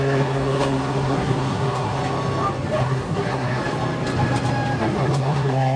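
Inside the cabin of a turbocharged four-cylinder Mitsubishi Lancer Evolution time attack car at speed: a steady drone from the engine and drivetrain with whining tones that fall slowly in pitch as the car slows from about 156 to 126 km/h, and scattered sharp ticks.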